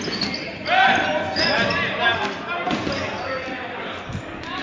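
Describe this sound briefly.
Dodgeballs thudding on a hardwood gym floor and against players.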